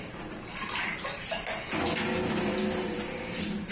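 Tap water running into a two-handled steel pan, with a few light knocks of the metal pan as it is handled.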